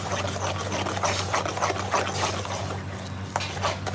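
Metal spoon stirring thick lentils in an aluminium pan: repeated wet scraping strokes against the pan, over a steady low hum.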